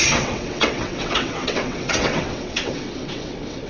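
Inside a JR 115 series electric train car: a loud compressed-air hiss cuts off just after the start, followed by a scatter of sharp clicks and knocks that die away over the next few seconds.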